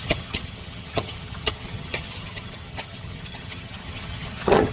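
Building-site work noise: scattered sharp clicks and knocks over a low steady hum, with one louder thump near the end.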